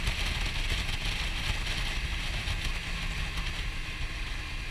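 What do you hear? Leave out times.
Motorcycle engine running as the bike is ridden along, under a dense low rumble of wind on the microphone; the engine note shifts slightly in pitch now and then.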